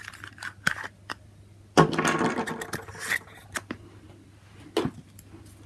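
Plastic Kinder Surprise capsule and its small toy parts being handled: scattered light clicks, with a rustle lasting more than a second about one and a half seconds in and a couple more clicks near the end.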